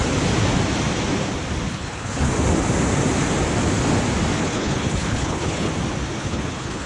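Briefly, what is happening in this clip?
Sea surf breaking on a sandy beach, mixed with wind buffeting the microphone.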